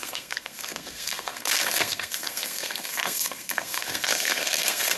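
Plastic packaging of a cross-stitch kit crinkling as it is handled, in irregular rustles, the loudest about one and a half seconds in.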